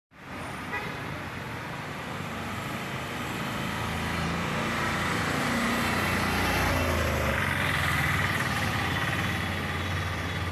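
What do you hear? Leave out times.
City street traffic: vehicle engines running and passing, with occasional horn toots.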